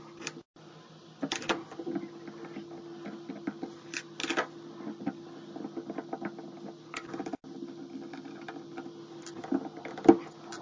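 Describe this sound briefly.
Metal clicks, knocks and scraping as a chrome bath mixer tap is worked on by hand, its handle and brass tap cartridge being turned and pulled loose.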